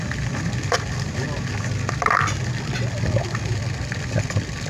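A spoon and hands working a lump of soft bait paste in a plastic bowl: a light tap about a second in and a brief louder sound just past two seconds, over a steady background noise.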